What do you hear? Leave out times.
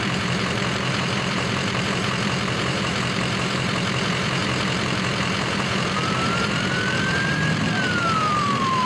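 Steady road traffic noise.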